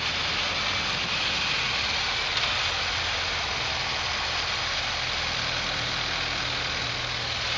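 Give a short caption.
BMW R1250 GS Adventure's boxer-twin engine running under way, heard with a steady rush of wind and road noise.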